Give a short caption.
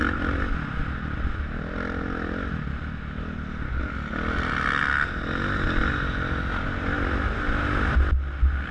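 Motocross bike engine ridden hard, revving up and down as the rider works the throttle, with the sound dropping away sharply for a moment a few times. Heard from a helmet-mounted camera, with heavy wind buffeting on the microphone.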